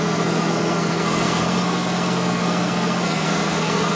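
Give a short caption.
Foden crane truck's diesel engine running steadily near idle while it drives the crane moving a suspended load. Its note steps slightly up and down a few times.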